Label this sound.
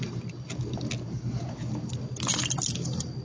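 dog tags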